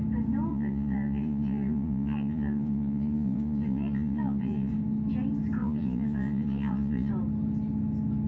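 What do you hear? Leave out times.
Underfloor diesel engine of a Northern class 158 DMU idling steadily.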